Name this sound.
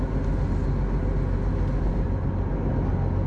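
boat engine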